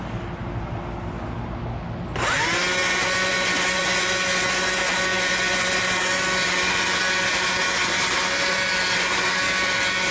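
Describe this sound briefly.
A handheld power tool carving wood.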